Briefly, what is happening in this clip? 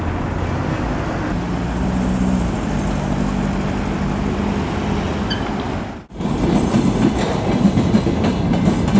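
Road traffic with vehicle engines running.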